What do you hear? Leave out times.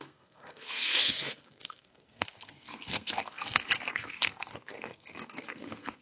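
A mouthful of spicy webfoot-octopus fried rice with flying fish roe, eaten close to the microphone.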